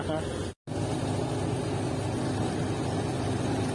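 Tractor diesel engine running steadily. The sound drops out briefly just under a second in.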